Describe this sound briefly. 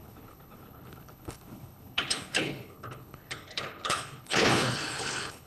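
Metal hand-tool work on a steel post.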